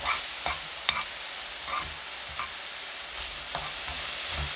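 Garlic scapes in soy sauce glaze sizzling in a frying pan while a wooden spatula stirs them, with a steady hiss broken by short scrapes and knocks of the spatula against the pan. The scapes are being stir-fried until the sauce cooks down and they are done.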